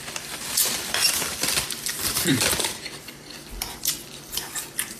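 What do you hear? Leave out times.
Close-miked crunching and chewing of a Doritos tortilla chip piled with rice-bowl toppings.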